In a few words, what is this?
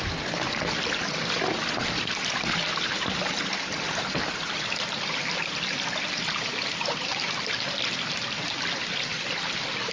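stream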